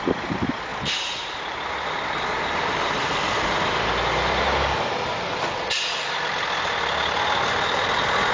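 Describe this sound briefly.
Convoy of trucks passing close by, engines running and tyres rushing on the road.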